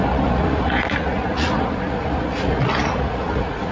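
Several small clicks and knocks of driveshaft parts and hand tools being handled at a bench vise, the sharpest a little over two and a half seconds in, over a steady background noise.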